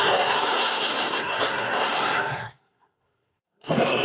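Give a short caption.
Stainless-steel stick (immersion) hand blender whipping raw eggs to a froth in a glass bowl. The motor whine runs in three stretches.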